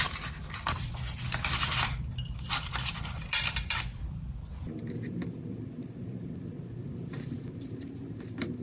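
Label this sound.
toast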